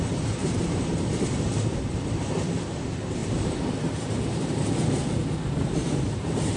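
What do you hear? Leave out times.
Train running at speed, heard from inside a coach at an open window.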